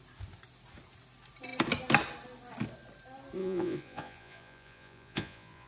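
Spatula scraping and knocking in a frying pan as scrambled eggs are stirred and then slid out onto a plate, with a faint sizzle from the pan. A plate set down on the stovetop and the spatula hitting the pan give sharp knocks, the loudest about one and a half seconds in.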